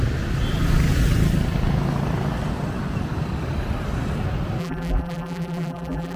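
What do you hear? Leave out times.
Street traffic: a steady rumble of road noise.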